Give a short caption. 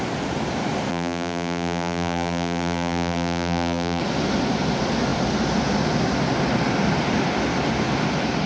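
Ocean surf breaking and rolling up a beach: a steady rush that swells slightly in loudness a couple of times.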